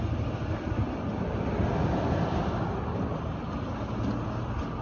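A vehicle engine idling steadily, with a few light knocks in the second half.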